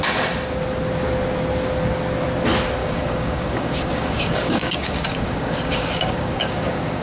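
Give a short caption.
Pliers clicking and clinking on a steel motor shaft while working the shaft key out of its keyway.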